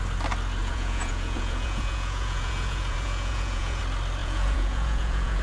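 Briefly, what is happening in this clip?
Massey Ferguson 6180 tractor's straight-piped diesel engine running with a steady low drone.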